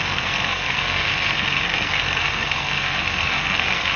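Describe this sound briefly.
A machine running steadily, an even hum and hiss that does not change.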